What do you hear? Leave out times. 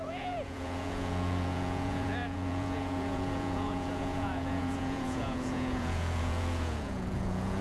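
Paramotor engine and propeller running low.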